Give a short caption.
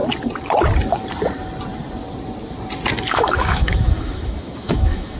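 Handling noise while a small fish is played on an ultralight spinning rod: scattered knocks and sharp clicks.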